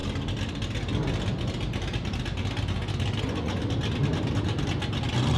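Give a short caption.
Performance car engine running and revving.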